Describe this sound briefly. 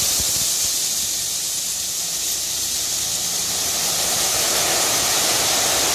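Volvo hook-lift truck's diesel engine running.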